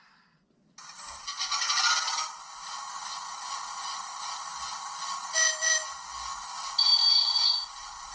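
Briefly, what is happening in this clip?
OO gauge model Class 08 diesel shunter and goods wagons running on the track: a steady rattle of small metal wheels on the rails over the loco's motor whir, with a few short metallic clinks.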